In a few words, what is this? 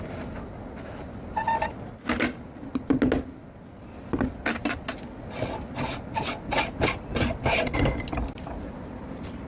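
meat grinder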